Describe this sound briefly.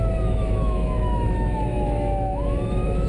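Emergency vehicle siren in a slow wail.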